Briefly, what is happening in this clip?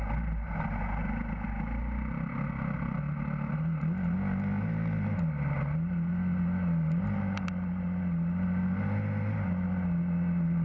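Husqvarna TE 250 enduro motorcycle engine running while being ridden.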